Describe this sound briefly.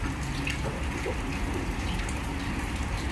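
Steady storm rain: an even hiss of falling water with no break.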